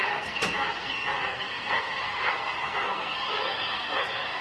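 HO scale model train running on a layout, its rolling and sound-decoder noise mixed with the babble of a crowd, with one sharp click about half a second in.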